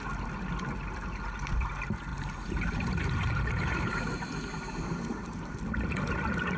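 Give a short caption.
Scuba diver breathing through a regulator underwater.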